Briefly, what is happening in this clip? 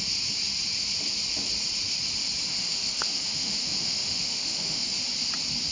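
Steady high-pitched buzzing of a cicada chorus, with three short clusters of small bird chirps and a low wind rumble on the microphone underneath.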